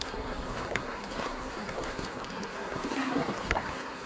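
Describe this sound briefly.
Swollen, fast-flowing creek rushing steadily, with several short sharp clicks and knocks scattered through it.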